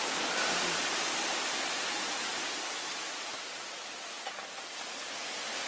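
Steady rushing background noise, even across high and low pitches, dipping a little in the middle and rising again near the end.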